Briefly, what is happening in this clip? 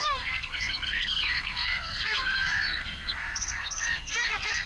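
Dense chorus of many birds chirping, trilling and calling together.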